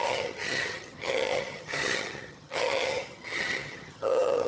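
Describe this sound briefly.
A man breathing hard through the mouth while exercising, steady and rhythmic.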